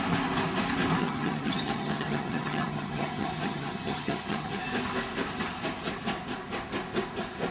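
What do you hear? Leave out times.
Steam tank locomotive working hard as it passes close by.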